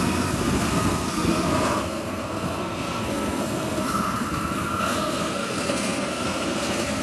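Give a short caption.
Propane wand torch burning with a loud, steady rush of flame, blasting into a kettle grill to light the charcoal.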